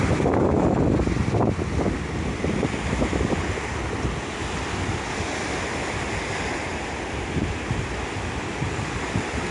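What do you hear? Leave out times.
Sea surf breaking and washing up a sandy beach.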